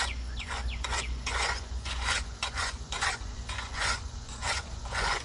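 Steel tuckpointer scraping mortar off a trowel edge and packing it into brick mortar joints: quick, repeated gritty scraping strokes, about two or three a second.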